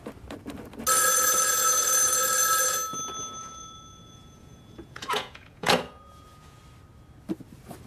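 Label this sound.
telephone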